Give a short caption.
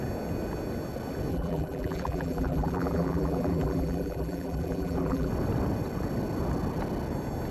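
Wind buffeting the microphone outdoors.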